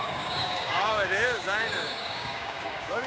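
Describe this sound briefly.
Volleyball hall ambience: players and spectators calling and shouting over each other, with sneakers squeaking on the sport court and the knocks of volleyballs being hit and bouncing. Both continue throughout.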